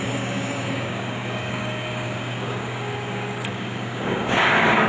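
Desktop CNC router's stepper-motor drives whining steadily as the X-axis carriage travels back to its reference point; a high whine cuts off about a second in. Near the end a louder rushing noise comes in.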